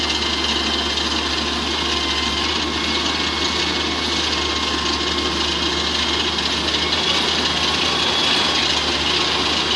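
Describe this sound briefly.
Diesel engine of a Hitachi UH04 wheeled excavator running steadily under load as the machine digs and swings its bucket of soil.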